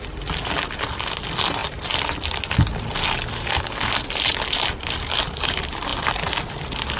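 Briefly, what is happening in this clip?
Clear slime packed with snowflake-shaped plastic sequins being squeezed and kneaded by hand, the sequins crunching against each other in a dense crackling of many small clicks.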